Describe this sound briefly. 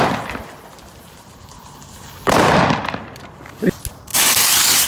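Firecrackers exploding.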